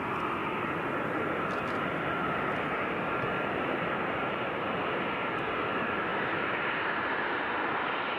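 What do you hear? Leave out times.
Boeing E-3A Sentry AWACS (Boeing 707 airframe) on final approach.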